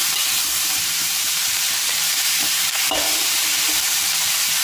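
Beef and vegetables sizzling in a hot wok while a spatula stirs them, with short knocks of the spatula against the wok, the loudest about three seconds in.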